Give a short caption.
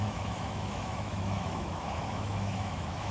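East Midlands Railway Class 222 Meridian diesel multiple unit passing close by at speed.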